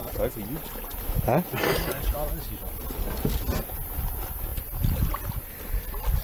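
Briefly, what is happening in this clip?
A few brief, faint snatches of men's voices over a steady low rumble.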